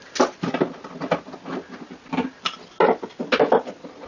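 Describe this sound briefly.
Handling noises of a small electric motor being set onto a wooden base and a V-belt fitted over a plywood pulley: scattered knocks, clunks and rubs of metal and wood.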